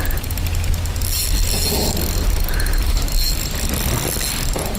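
Spinning fishing reel's drag giving line to a hooked carp as a fast, faint ticking buzz, under a low steady rumble.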